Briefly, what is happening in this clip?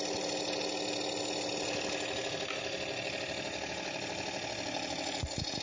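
Small electric motor of a Piko Sonnette toy washing machine running steadily, turning the drum through its drive with an even hum.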